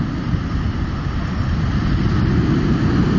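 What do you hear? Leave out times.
Steady wind rush and rumble on the microphone while riding an electric unicycle at speed.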